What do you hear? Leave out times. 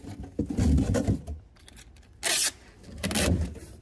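Cardboard boxes being shifted and handled by hand: irregular scrapes, rustles and knocks in uneven bursts.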